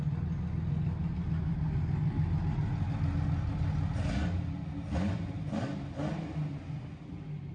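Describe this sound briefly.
1973 Datsun 240Z's inline-six, fed by triple Weber carburettors, running steadily and loudly just after its first start on the new carbs, with no finished exhaust fitted behind the header.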